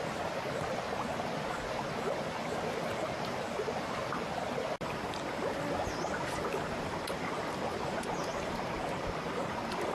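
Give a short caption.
Shallow rocky creek flowing steadily, a continuous watery rush.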